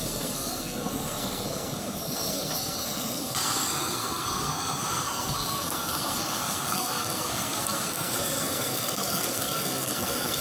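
Fish fillets sizzling in hot oil in a cast iron skillet, a steady frying hiss that turns brighter about three and a half seconds in.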